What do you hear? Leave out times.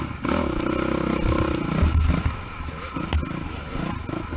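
Dirt bike engine running under constant throttle changes, rising and falling as it is ridden hard along a rough trail, with clatter and scraping from the bike and brush.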